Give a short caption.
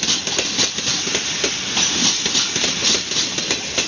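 A passenger train behind a diesel locomotive approaches as a faint rumble that builds slowly.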